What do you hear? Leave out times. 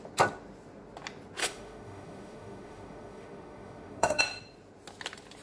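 A metal knife and a block of butter handled over a glass mixing bowl as half the block is cut off into it: scattered clicks and knocks.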